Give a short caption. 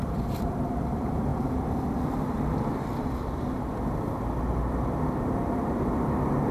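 Car engine and tyre noise heard from inside the cabin, growing louder as the car picks up speed.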